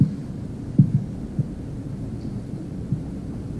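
A few soft, low thumps at irregular intervals over a steady low hum: handling noise from a live handheld microphone running through a hall's sound system.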